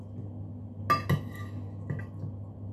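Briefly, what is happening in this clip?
A metal spoon clinking against a bowl and dishes while eating.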